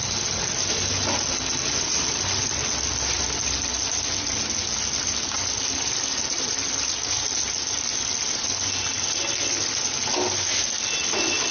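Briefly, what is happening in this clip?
Yogurt cauliflower curry sizzling in a non-stick kadai, a steady hiss.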